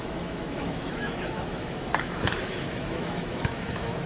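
Football training-session ambience in a large stadium: indistinct voices of players and coaches over steady background noise, with three short sharp knocks, two about two seconds in and one near the end.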